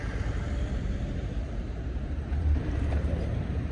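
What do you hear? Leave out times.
Road traffic on a city street: a steady low rumble with cars passing.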